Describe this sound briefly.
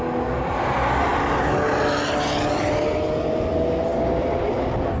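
Cars on a race track driving through a bend: a BMW M4 and an E36 BMW 3 Series pass close, their engine notes rising steadily as they accelerate.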